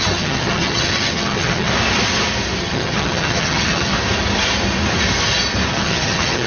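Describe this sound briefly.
Hopper cars of a CSX freight train rolling past: a steady rumble and clatter of steel wheels on the rails, with a thin wheel squeal above it.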